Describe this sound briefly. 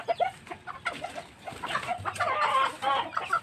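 Roosters crowing several times.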